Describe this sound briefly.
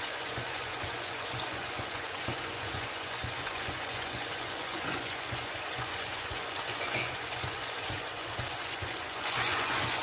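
Mutton pieces frying in hot oil in a nonstick kadhai, a steady sizzling hiss, with two sharp knocks along the way.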